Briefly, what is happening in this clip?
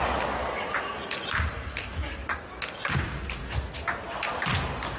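A long table tennis rally.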